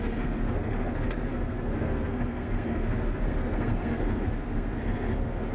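Claas Lexion 740 combine running steadily while harvesting soybeans, heard from inside the cab: a loud, even engine and machine hum with a low drone.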